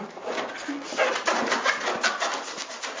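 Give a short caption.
People laughing hard, in rapid pulsing bursts mixed with voices.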